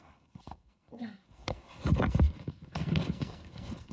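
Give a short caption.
Handling noise from a phone held right against the body.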